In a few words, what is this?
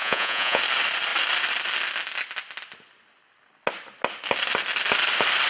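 fireworks cake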